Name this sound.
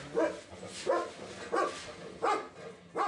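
dog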